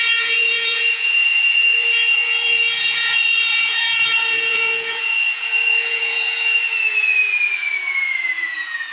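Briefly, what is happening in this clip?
Small handheld electric power tool running at a steady high whine while it works along the edge of a plywood cabinet top, with wood rubbing and cutting noise.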